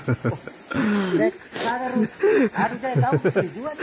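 Men's voices calling and talking in short bursts, over a steady high-pitched insect drone.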